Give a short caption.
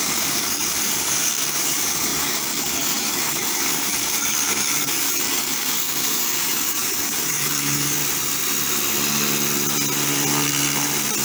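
Kärcher high-pressure washer running, its high-pressure jet hissing steadily as it strips built-up dirt off a concrete wall. The machine's motor hum rises to a clear pitched drone in three stretches.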